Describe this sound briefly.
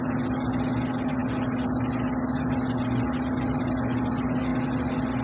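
A steady, unchanging low hum with a faint hiss above it.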